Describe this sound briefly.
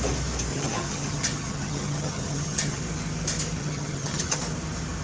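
A steady low mechanical hum, like an engine idling, with a few faint light ticks.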